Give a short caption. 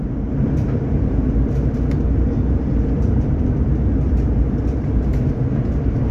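Solaris Urbino 12 IV Hybrid city bus driving, heard from inside near the front.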